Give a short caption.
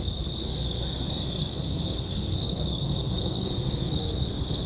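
Steady chorus of night insects, a continuous high chirring, over a faint low rumble, with a couple of faint clicks.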